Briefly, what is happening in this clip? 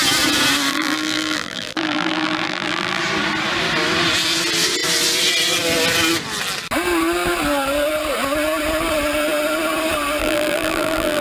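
Yamaha Banshee ATVs' twin-cylinder two-stroke engines revving hard as several quads accelerate across grass in drag races.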